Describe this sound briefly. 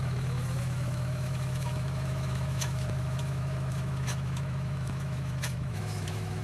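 Tractor engine running steadily while working a hydraulically driven under-vine blade hoe through the soil.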